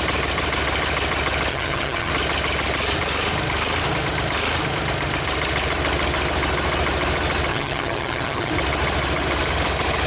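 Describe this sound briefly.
Ford 4000 tractor's three-cylinder diesel engine, running on its own out of the tractor.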